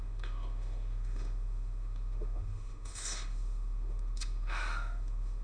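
Mouth sounds of a person drinking from a can and tasting: sips, swallows and lip smacks, with a couple of soft breaths out, over a low steady hum.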